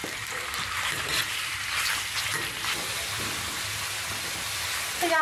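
Pork belly frying in lard in a large iron wok, sizzling steadily, with a metal ladle scraping and clinking against the wok now and then as it is stirred.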